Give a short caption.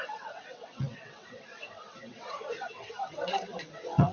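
Indistinct voices and chatter from the pitch-side booth and field, with no clear words.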